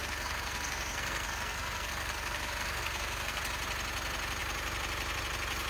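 A vehicle engine idling steadily: an even low rumble with no change in speed.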